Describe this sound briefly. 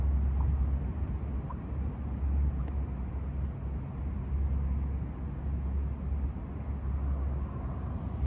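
City street ambience.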